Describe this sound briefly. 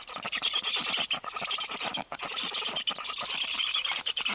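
Black stork nestlings begging at the nest: a fast, continuous chatter of many calls as the chicks crowd around the adult.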